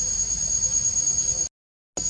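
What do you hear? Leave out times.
Steady high-pitched drone of forest insects.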